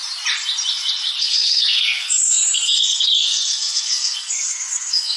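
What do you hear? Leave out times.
A songbird singing.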